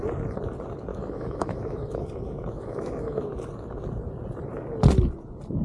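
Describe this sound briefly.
Onewheel electric board rolling along a dirt trail: a steady rumble from the tyre with a faint motor whine that wavers and slides down in pitch. A few sharp knocks are heard.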